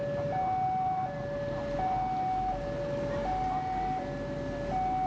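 Indonesian railway level-crossing alarm sounding a repeating two-tone high-low chime, each note lasting about three quarters of a second. A train rumbles past through the crossing from about one and a half seconds in.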